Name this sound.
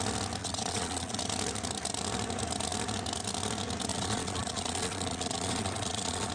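drag car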